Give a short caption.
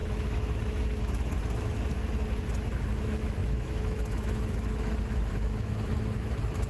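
Vintage tractor engines running steadily at low speed as the tractors pass, a loud, deep, continuous rumble.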